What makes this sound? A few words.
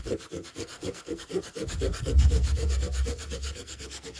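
polishing pad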